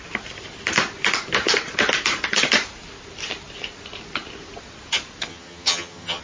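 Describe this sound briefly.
A wooden stick tapping and scraping thick yogurt into a cut-glass bowl, a scattered run of clicks.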